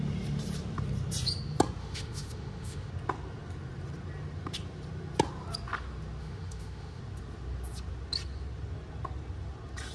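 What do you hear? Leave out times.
Tennis rally.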